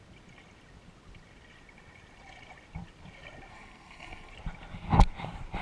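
Water gurgling and trickling, picked up by a camera held underwater while snorkeling. A single sharp knock comes about five seconds in, then a brief burst of louder water noise as the camera swings toward the surface.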